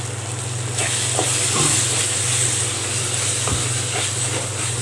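Onion-tomato masala sizzling in a clay pot while a wooden spatula stirs and scrapes it, with a few short scraping strokes. The sizzle gets louder about a second in, over a steady low hum.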